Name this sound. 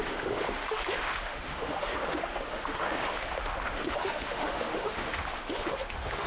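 water splashing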